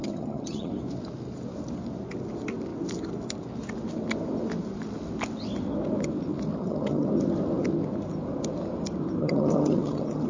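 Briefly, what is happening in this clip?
Cat licking paste treat from a squeeze tube held in the hand: a steady run of small, quick, irregular wet tongue clicks.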